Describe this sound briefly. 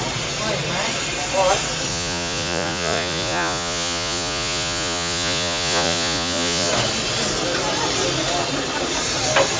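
Steady hiss of steam in the cab of LMS Princess Royal class Pacific 6201 'Princess Elizabeth'.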